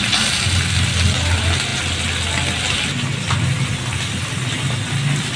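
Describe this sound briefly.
Pork belly and chicken sizzling on a mesh-lined electric grill pan.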